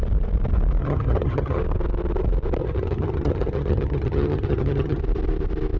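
Car engine and tyre noise at highway speed, heard from inside a moving car, with a steady engine drone that comes up about two seconds in.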